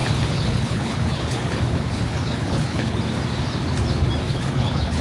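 Outdoor ambience: small birds chirping over and over, with a few faint clicks over a steady low background rumble.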